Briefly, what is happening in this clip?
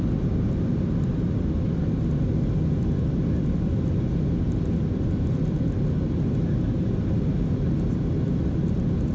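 Steady cabin noise of a Boeing 737-800 in flight, heard from a window seat over the wing: the CFM56-7B engines and the airflow past the fuselage make a loud, even, deep rumble with a faint steady hum in it.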